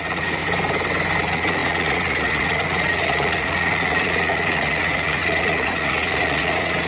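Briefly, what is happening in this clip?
Truck-mounted borewell drilling rig.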